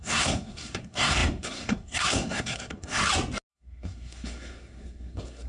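Round chainsaw file, 5.5 mm, drawn across the cutter tooth of a Stihl saw chain held in a file guide, sharpening the tooth. Four filing strokes about a second apart, then the sound stops suddenly about halfway through.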